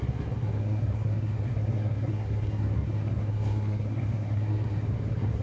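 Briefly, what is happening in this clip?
Cabin sound of a 2012 NABI 416.15 transit bus under way.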